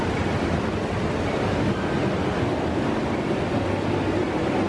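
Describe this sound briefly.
Water from an artificial rock waterfall splashing steadily into a koi pond, an even, unbroken rush.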